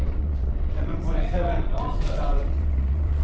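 Men's voices talking, muffled, over a low steady rumble that cuts off abruptly just before the end.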